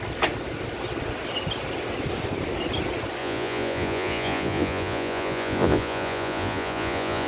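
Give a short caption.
Strong sandstorm wind rushing through trees and over the microphone, steady with gusts.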